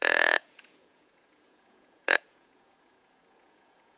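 Deer grunt call blown twice to draw in a buck: a short, pulsed, burp-like grunt lasting about a third of a second, then a much briefer grunt about two seconds later.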